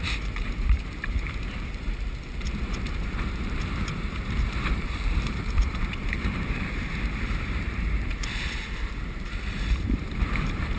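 Bicycle rolling along a paved path: steady low wind buffeting on the microphone and tyre rumble, with a few light knocks or rattles from the bike.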